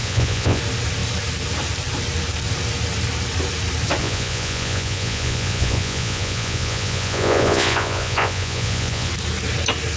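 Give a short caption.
Diced onion, celery, carrot and chicken sizzling steadily in a frying pan, being sweated down as a soffritto base. A few light clicks break in.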